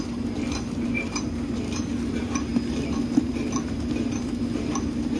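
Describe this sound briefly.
Horizontal flow-wrap (pillow-pack) packing machine running: a steady hum with repeated light ticking clicks from its mechanism as it wraps small boxed snacks in film.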